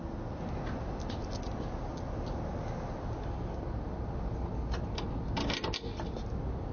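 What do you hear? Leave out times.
Small metal clicks and clinks of flange bolts and hardware being handled and fitted into a UTV door's window track, over a steady rustling noise.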